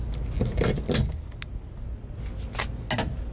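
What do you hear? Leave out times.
Scattered sharp clicks, taps and knocks of hand work on a stripped car door: a metal clip removal tool against the door and a plastic wiring connector being handled.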